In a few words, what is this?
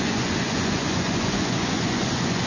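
waterfall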